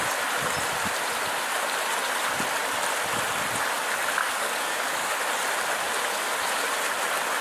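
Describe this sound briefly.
A small rocky creek swollen after heavy rain.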